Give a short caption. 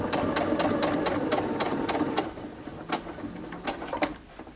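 Domestic sewing machine sewing a straight stitch through a terry towel and fabric binding.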